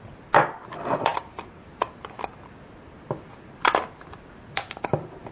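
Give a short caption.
A small plastic-wrapped candy box with a wire handle being handled: scattered short clicks, taps and plastic crinkling as the wrap is picked at.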